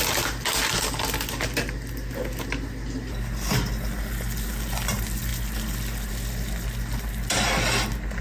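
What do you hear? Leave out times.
Kitchen work sounds over a steady low hum.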